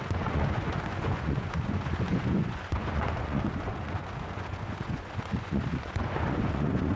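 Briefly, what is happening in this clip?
Daytime aerial firework shells bursting overhead: a string of sharp, echoing bangs over a continuous low rumble.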